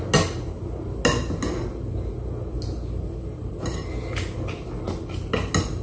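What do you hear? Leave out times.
Metal spoon clinking and scraping against a plate of rice while eating: a string of sharp clinks spaced irregularly.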